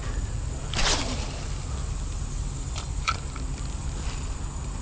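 Handling noise from working a spinning rod and reel: a brief swish about a second in as the rod is jerked, then two light clicks a few seconds in, over a faint steady outdoor background.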